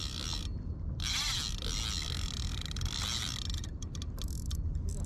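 Fishing reel working under load from a hooked fish, a big corvina (meagre): its gears whir and its drag ratchets unevenly, with a run of rapid clicks in the last second and a half.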